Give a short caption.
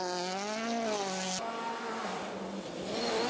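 World Rally Cars with 1.6-litre turbocharged four-cylinder engines running flat out past the spectators, the engine note climbing and dropping again and again as they shift gear.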